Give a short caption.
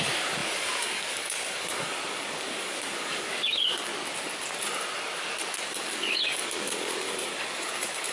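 Small open wood fire crackling, with scattered sharp pops and clicks over a steady outdoor hiss, and a few short bird chirps.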